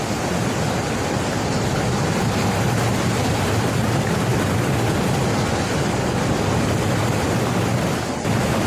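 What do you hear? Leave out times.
Loud, steady rush of muddy floodwater and heavy rain, a dense noise without a break that changes abruptly a few times.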